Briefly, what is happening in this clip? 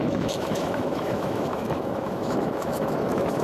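Steady rumble of a bicycle riding along a paved bike lane, tyre and wind noise, with scattered small clicks and rattles.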